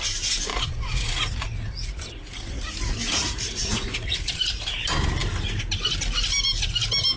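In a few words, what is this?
zebra finch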